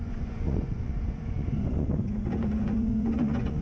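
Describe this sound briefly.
Engine running steadily, with wind buffeting the microphone.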